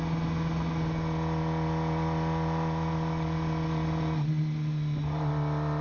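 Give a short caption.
Motorcycle engine running at highway cruising speed over a steady rush of wind and road noise.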